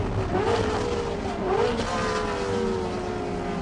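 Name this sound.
race car engine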